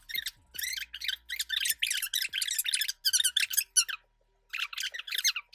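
Rustling and crinkling as clothes are pulled out of the box and handled, in quick irregular bursts with a short pause about four seconds in.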